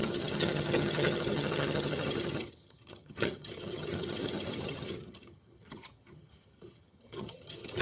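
Sewing machine stitching a seam in bursts: a run of about two and a half seconds, a brief stop, a shorter run, a quieter pause while the fabric is repositioned, then running again near the end.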